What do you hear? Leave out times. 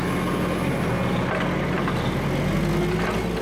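Hyster H60XM forklift running while it is driven and steered, its engine pitch rising and falling several times with the throttle, with a few sharp clicks and knocks.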